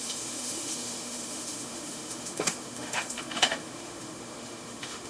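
Cumin seeds frying in hot oil in a kadai: a steady sizzle with fine crackling, and a few light clicks about two and a half to three and a half seconds in.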